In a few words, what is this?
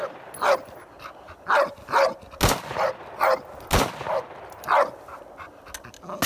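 rifle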